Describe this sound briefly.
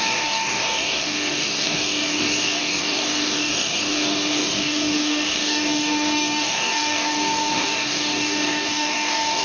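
CNC router with a saw unit and dust extraction running: a steady, loud rush of air through the extraction, with humming motor tones that come and go.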